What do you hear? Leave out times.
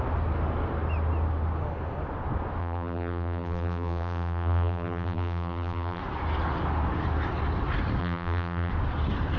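Wind buffeting the microphone in a continuous low rumble.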